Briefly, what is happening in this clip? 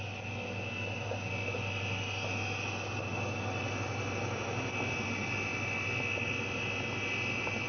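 Stainless-steel colloid mill running steadily while grinding soaked tiger nuts into milk, the slurry recirculating from the return pipe back into the hopper.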